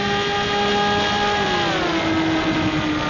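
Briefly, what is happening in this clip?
Bixler 3 RC plane's brushless electric motor and pusher propeller whining at high throttle on takeoff, heard from the plane's onboard camera over a hiss of rushing air.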